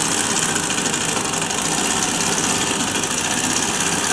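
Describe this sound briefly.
Small V-type Stirling engine model running steadily, a fast, even mechanical running noise from its piston and flywheel linkage.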